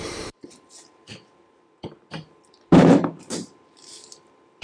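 Metal parts being handled: a few faint clicks and taps, with one louder short knock about three seconds in and a smaller one half a second later.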